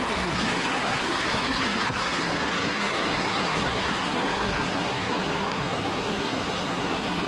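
Small headwater mountain stream running over rocks in shallow riffles: a steady, even rush of water.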